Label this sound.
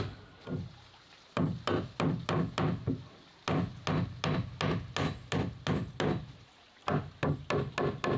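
hammer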